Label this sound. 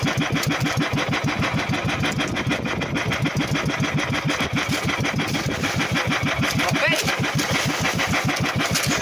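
boat engine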